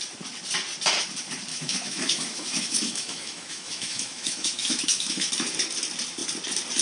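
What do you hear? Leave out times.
Puppies' claws clicking and paws pattering on a hard floor as they scamper and wrestle, in quick, irregular taps.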